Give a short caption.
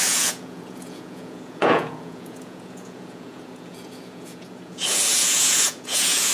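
Aerosol carburettor cleaner sprayed in short hissing bursts onto a scooter carburettor body to clean it.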